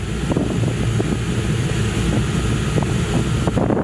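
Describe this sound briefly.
Wind rushing and buffeting the microphone on a warship at sea, over a steady rush of wind and water.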